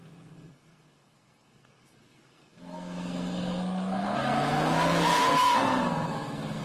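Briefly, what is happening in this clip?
1969 Chevrolet Chevelle V8 running at high revs while its rear tyres spin and squeal in a smoky burnout, the engine pitch rising and falling as the car circles.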